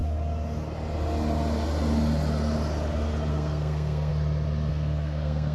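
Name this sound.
street sweeper engine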